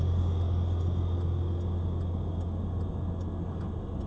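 Steady low drone of a car's engine and tyres on slushy road, heard from inside the cabin while driving slowly in traffic, easing off a little towards the end. Faint, evenly spaced ticks sit above it.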